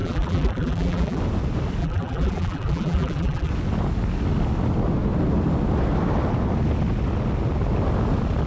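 Wind buffeting the microphone inside a moving car, a loud steady rumble mixed with road noise; it cuts off abruptly right at the end.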